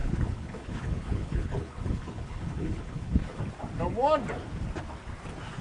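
Wind buffeting the microphone on an open small boat: an uneven low rumble throughout. A short vocal exclamation, rising then falling in pitch, comes about four seconds in.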